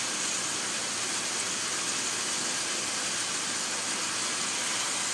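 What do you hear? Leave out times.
Small silage chopper-baler running steadily, its electric-motor-driven chopping rotor and feed rollers giving a continuous machine noise.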